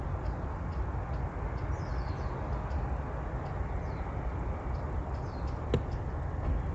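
Harbour ambience: a steady low rumble, with a few faint, short, falling bird chirps and a single sharp click about five and a half seconds in.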